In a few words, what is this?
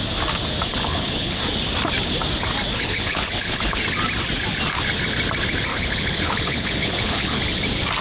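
insects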